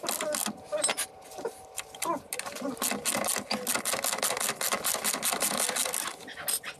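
Metal hand tools and parts clicking and rattling during work on a scooter, with a thick run of quick clicks in the second half.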